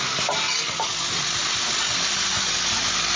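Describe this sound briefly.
Vibratory bowl feeder of an automatic screw counting and packing machine running, a mass of screws and bolts rattling against its steel bowl and chutes in a dense, steady metallic rattle.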